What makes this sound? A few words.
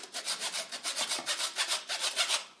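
handsaw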